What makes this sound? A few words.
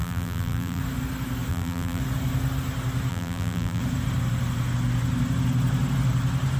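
lawn mower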